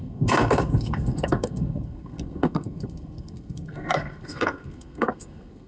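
Gloved hands handling a vintage metal first aid tin and its contents: a quick cluster of light clicks and clatters about half a second in, then scattered taps and small rattles, a few with a brief thin metallic ring.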